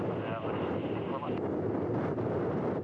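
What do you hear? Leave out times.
Boeing 787 Dreamliner's jet engines running steadily as the airliner rolls along the runway, with wind on the microphone.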